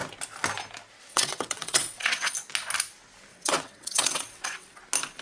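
Metal snare drum hardware, the hoops and lugs, clinking against each other and the tub as they are set into a bath of cola. It is an irregular string of sharp metallic clicks and clinks, some with a brief ring.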